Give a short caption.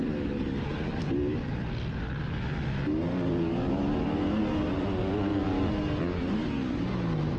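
Dirt bike engine being ridden hard around a motocross track, its pitch rising and falling over and over with throttle and gear changes.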